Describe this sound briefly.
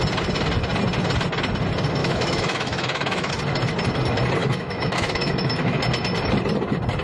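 Onboard sound of a wooden roller coaster train running on its track: a loud, dense, rapid clattering rattle.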